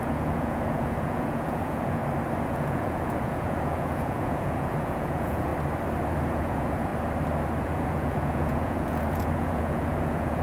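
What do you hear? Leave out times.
Steady cabin drone inside a Boeing 737-900 airliner: an even rushing of air and engine noise over a strong low hum, with faint steady tones above it.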